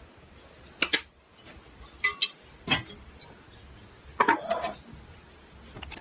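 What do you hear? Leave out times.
Kitchen utensils and dishes clinking and knocking as food is dished up from a steel pot onto a plate.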